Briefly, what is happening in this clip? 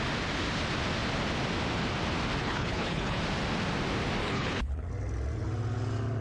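Supercharged V8 engines of a Magnuson-supercharged Camaro SS and a Hellcat at wide-open throttle in a highway roll race, heard from a camera outside the car.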